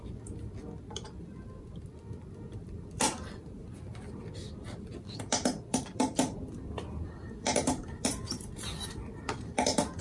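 Clicks and taps of a plastic acrylic paint squeeze tube being handled and squeezed over plastic cups: one sharp click about a third of the way in, then clusters of quick clicks in the second half.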